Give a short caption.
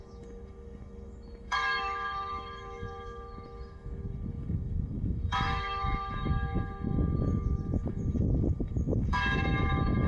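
Church bell hung in a freestanding wooden bell frame, tolling slowly.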